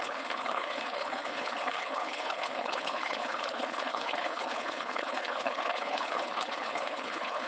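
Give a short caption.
Pieces of meat simmering in their juices in a stainless steel pot: a steady bubbling with many small pops.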